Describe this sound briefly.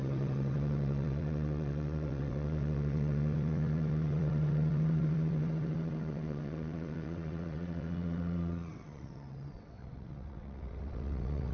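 Peterbilt 379's diesel engine pulling under load as the truck works through the gears. A high turbo whine climbs as it builds.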